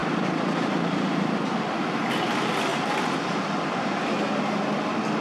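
Steady background noise of road traffic, with a faint engine hum and a few brief clicks about halfway through.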